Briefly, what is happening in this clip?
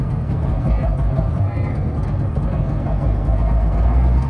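Stand-up jet ski engine, which the owner says tends to flood, starting and running.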